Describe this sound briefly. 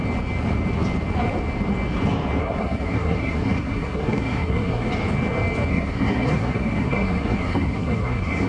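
Escalator running: a steady mechanical rumble with a thin, steady high-pitched whine over it.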